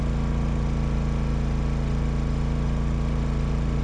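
A small engine running steadily at one constant speed, an even hum with no change in pitch.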